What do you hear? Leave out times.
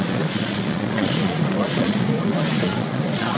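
Narrow-gauge train carriage running along the track.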